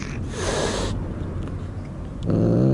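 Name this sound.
cat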